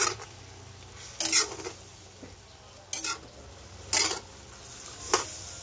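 Utensil stirring and scraping through chunks of pork hock, potatoes and saba bananas in a stainless steel pan, about six strokes spaced roughly a second apart. Underneath is a faint steady sizzle and a low hum.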